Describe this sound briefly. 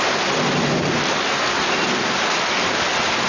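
Heavy monsoon rain falling steadily.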